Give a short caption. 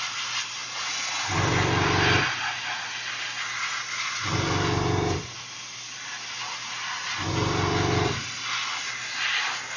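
Airbrush hissing steadily as paint is sprayed onto a plastic model kit.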